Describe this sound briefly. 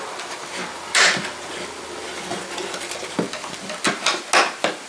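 Binding wire on a wooden ammunition crate being cut with pliers and pulled free. Irregular sharp clicks and snips, with the wire scraping and rattling against the wood; three of the clicks stand out as loudest.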